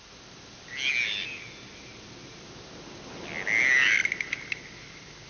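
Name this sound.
croaking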